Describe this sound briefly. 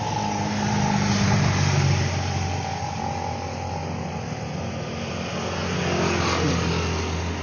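Road traffic: motor vehicles passing one after another, each swelling and fading away, over a steady low engine hum.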